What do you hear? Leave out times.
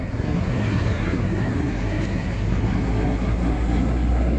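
Heavy truck's diesel engine running under way, heard from inside the cab together with tyre and road noise.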